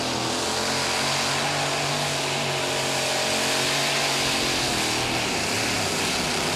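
Multi-engine supercharged modified pulling tractor running at full power under load as it drags a pulling sled, a loud, steady engine note with a slight rise and fall in pitch midway.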